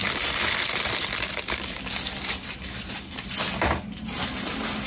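A thin clear plastic packaging bag crinkling as it is handled, loudest in the first two seconds and thinning out after, with one sharp tap about four seconds in.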